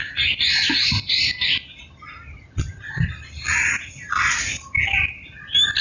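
Small birds chirping in short repeated bursts, with a few soft knocks of a knife slicing through ash gourd.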